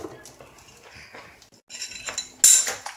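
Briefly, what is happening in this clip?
Scattered kitchen handling sounds: soft clicks and knocks of dishes and utensils.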